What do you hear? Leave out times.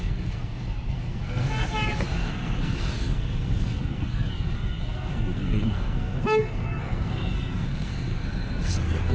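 Road traffic heard from inside a moving vehicle: a steady engine and road rumble, with several short horn honks.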